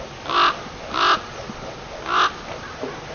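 A crow cawing: three short, harsh caws about a second apart, then a fainter fourth call near the end.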